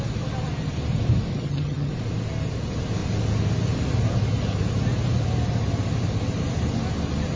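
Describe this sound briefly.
Cabin noise of a high-wing light aircraft landing.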